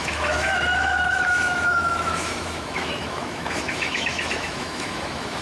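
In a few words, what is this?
animal call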